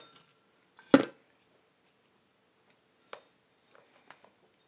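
Planter and potting tools being handled: a sharp knock about a second in, a softer one at the start, then a few faint light clicks.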